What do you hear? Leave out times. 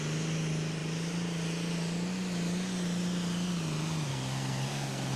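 Super farm class pulling tractor's diesel engine running hard at steady high revs under load as it pulls the sled, with a high whine above it slowly falling in pitch.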